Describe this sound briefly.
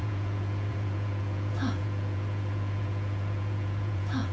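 Microwave oven running: a steady low hum.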